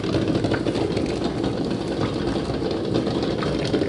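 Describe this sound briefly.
Water at a full rolling boil in a steel pot of eggs: a steady, dense, rapid bubbling rattle.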